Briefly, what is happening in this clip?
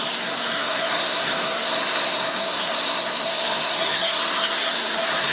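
Vacuum cleaner running steadily, a motor whine under the rush of air, sucking up leaves and dust from around a car's radiator. The airflow hiss shifts now and then as the nozzle moves.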